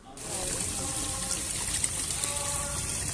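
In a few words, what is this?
waterfall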